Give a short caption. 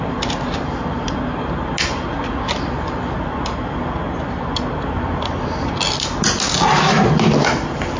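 Scattered clicks and rattles of hard plastic being handled: the battery cover of a toy RC helicopter's remote being put back on and a small screwdriver working its tiny screw.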